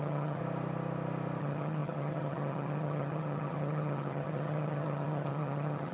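A steady, unchanging machine hum made of several fixed tones, typical of the running machinery of an ROV operating setup picked up on the recording.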